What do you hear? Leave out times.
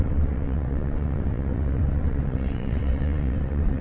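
Outdoor city ambience.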